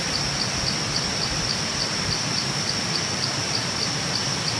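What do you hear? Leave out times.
Insects trilling in one steady, high-pitched, rapidly pulsing drone, with a few faint bird chirps now and then.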